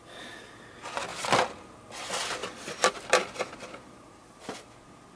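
Paperwork and packaging being handled: short bouts of paper rustling with a few sharp light clicks.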